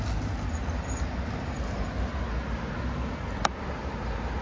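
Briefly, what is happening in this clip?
Steady rumble and wind noise of travelling along a road, with scattered small clicks and rattles.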